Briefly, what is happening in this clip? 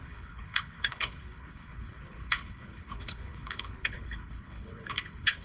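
Hand tools working on the bare Ford 302 V8 engine.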